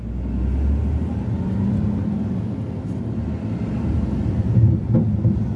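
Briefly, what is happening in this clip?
A new truck's engine running as it is driven, heard from inside the cab.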